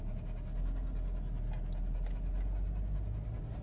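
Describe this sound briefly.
A dog panting inside a moving car, over a steady low rumble from the road.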